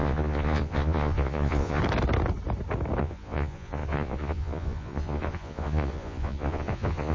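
Wind buffeting a phone's microphone on a moving motorcycle: a loud, uneven rush with the road and motorbike noise under it.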